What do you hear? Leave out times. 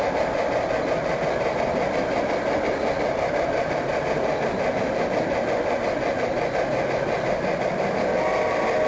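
Model train running steadily, heard from the camera car riding on it: an even rolling rumble of the wheels on the track and the drive.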